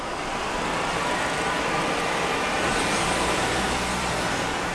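A small Daihatsu kei van's engine running at low speed close by, a steady low hum that is strongest a little past halfway through.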